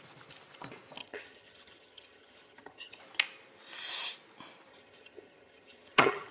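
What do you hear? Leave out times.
Tissue rubbing and light taps as small polished metal test pieces are wiped and handled on a workbench.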